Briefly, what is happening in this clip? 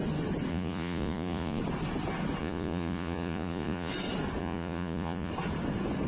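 Pakistan Railways Tezgam passenger coach rolling out of the station, a steady rumble of wheels on rail heard from the open doorway.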